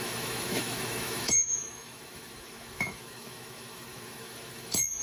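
A hammer striking a handled eye punch held on hot steel on the anvil, punching the eye of a forged hammer head: two sharp, ringing metallic blows about three and a half seconds apart, with a lighter clink between them.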